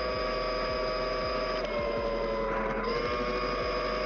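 Steady high whine of the electric dirt bike's QS138 motor and drivetrain running at speed. Its pitch sags slightly about two seconds in and picks back up about a second later.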